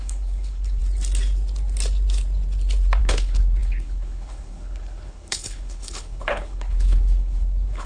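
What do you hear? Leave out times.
Hand-cranked areca nut husker at work: irregular sharp cracks and tearing clicks as the metal mechanism is cranked and strips the fibrous husks off the nuts.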